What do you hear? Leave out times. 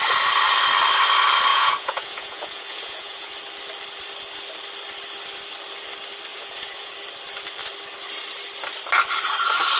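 Tsukune patties sizzling in oil in a frying pan.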